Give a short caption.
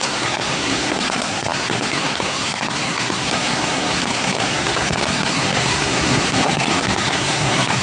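Steady rain falling, with many separate drop hits.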